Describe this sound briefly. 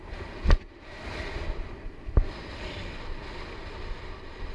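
BMX bike riding fast over a dirt track, heard from a camera mounted on the bike: wind buffeting the microphone over a steady rumble.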